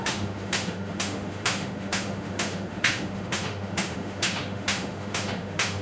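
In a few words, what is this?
jump rope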